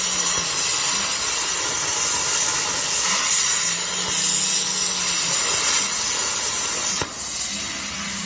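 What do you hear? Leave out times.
CNC plasma cutter's torch hissing as it cuts a square metal tube.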